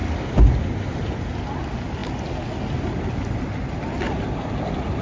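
Seaside wind and choppy water washing against a concrete seawall, a steady rushing noise, with one low thump about half a second in. Faint voices come through near the middle and end.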